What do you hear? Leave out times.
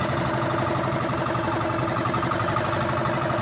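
Engine of a motorized outrigger fishing boat running steadily under way.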